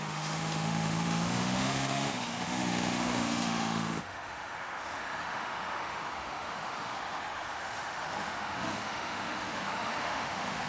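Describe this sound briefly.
Vintage cars driving slowly past one after another, among them VW-based dune buggies with air-cooled flat-four engines. The engines run and rev as they pull away.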